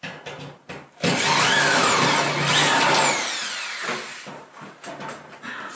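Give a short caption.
Electric power drill running into a wall in two loud bursts, each ending in a falling whine as the motor spins down, with scattered knocks and clatter before and after.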